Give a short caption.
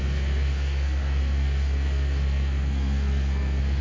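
Boat outboard motor running steadily at planing speed, a low drone with rushing water and wind over it.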